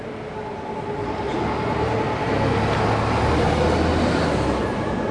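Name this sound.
vehicle engine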